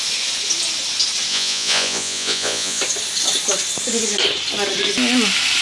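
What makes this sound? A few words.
frying onions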